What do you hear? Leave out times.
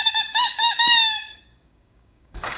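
Squeakers inside a Kong Crunch dog toy squeezed by hand.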